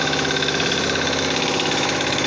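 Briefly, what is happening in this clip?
Boat engine running steadily at an even pitch.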